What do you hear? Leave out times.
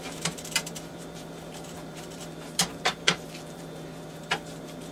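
A metal fork scraping and clicking against a nonstick skillet in short bursts as ground venison is broken up and stirred while it browns, over a steady low hum.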